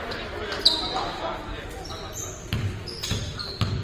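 A basketball being dribbled on a hardwood gym floor, thudding about every half second in the second half. Short high sneaker squeaks come about a second in and again late on, over background voices in a large hall.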